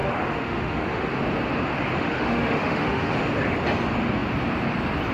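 Steady low hum and rumble of an airport people-mover station, with the automated train standing at the platform, doors open, and one light click about four seconds in.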